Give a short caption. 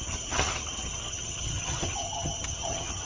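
Tropical forest ambience.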